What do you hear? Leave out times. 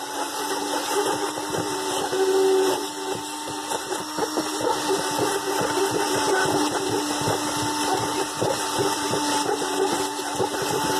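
A hand-held drill runs steadily with a Dremel cutter bit inside a drilled hole in a honeycomb sandwich panel, routing the honeycomb core away sideways around the hole to make room for insert epoxy.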